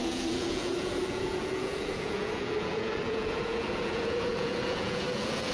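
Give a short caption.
Seibu 6000 series electric train's Hitachi GTO-thyristor VVVF inverter and traction motors whining under running noise, with several tones climbing slowly in pitch.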